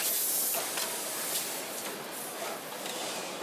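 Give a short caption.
Injection moulding machine and in-mould-labelling robot cycling: a steady mechanical din with scattered clicks.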